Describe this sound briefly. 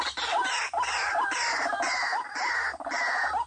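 White-breasted waterhen calling.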